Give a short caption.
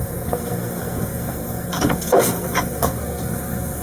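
Hands working a wiring harness into place: scattered clicks and knocks of cable and fittings being handled.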